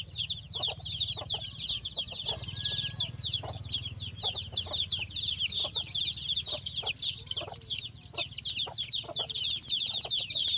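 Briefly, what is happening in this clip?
Chickens: a dense, continuous high-pitched chirping with scattered lower clucks.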